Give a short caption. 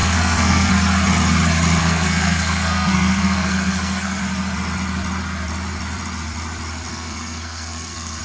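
Fiat Agri 130-90 Turbo DT tractor's six-cylinder turbo diesel engine running steadily under load while pulling a mounted plough.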